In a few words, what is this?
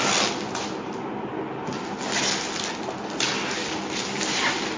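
plastic wrap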